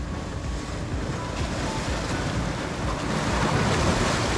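Sea waves washing and breaking against the rocks of a stone breakwater, swelling to a louder splash about four seconds in, with wind buffeting the microphone.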